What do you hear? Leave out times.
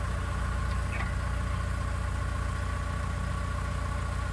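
An engine running steadily at idle, a constant low hum with steady higher tones over it.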